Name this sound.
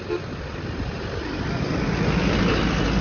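tractor engine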